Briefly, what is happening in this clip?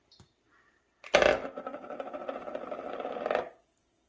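Stainless steel mixing bowl knocked and scraped against the cutting board as it is handled.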